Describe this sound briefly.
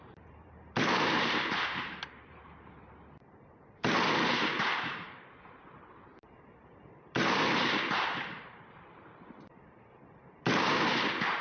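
Slow, aimed semi-automatic fire from a 16-inch direct-impingement (gas) AR-15, a Geissele Super Duty Heavy Barrel shooting 5.56 77-grain OTM rounds.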